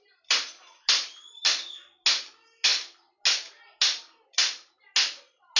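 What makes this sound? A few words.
hammer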